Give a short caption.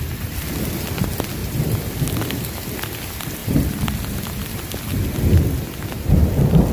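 A thunderstorm: heavy rain falling with thunder rumbling.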